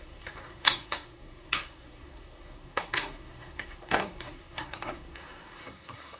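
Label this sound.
screwdriver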